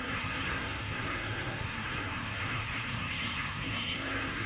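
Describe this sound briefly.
Dirt bike engine running at speed over a steady rushing noise, its pitch wavering with the throttle.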